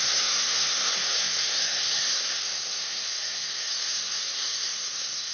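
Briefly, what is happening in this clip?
Milk poured into a hot pan of ghee-roasted vermicelli, hissing and sizzling loudly as it hits the hot metal.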